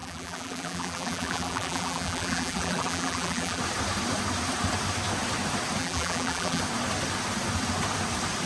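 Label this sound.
waterfall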